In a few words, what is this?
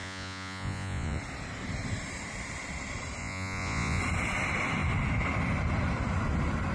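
wind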